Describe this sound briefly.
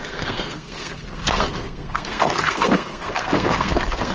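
Water splashing and sloshing irregularly as loose mud and debris are pulled out of a beaver dam by someone wading in the creek.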